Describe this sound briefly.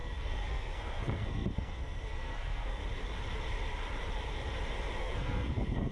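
Wind rushing and buffeting on a GoPro's microphone, with tyre and road noise, as a bicycle descends fast.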